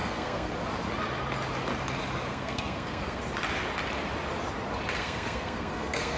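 Ice hockey game noise in a rink: skates scraping on the ice and sticks clacking over a steady background hum, with faint voices.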